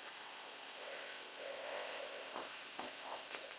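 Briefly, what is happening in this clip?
Steady, high-pitched buzzing chorus of insects.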